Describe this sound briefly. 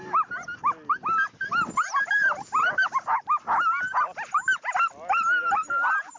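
A team of sled dogs in harness barking and yelping all together, many voices overlapping in a steady din of short high calls. It is the eager racket a sled team makes when it is halted and wants to run.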